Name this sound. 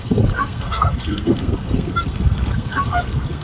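goose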